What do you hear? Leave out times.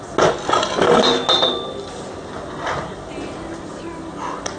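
Stunt scooter clattering as the rider crashes.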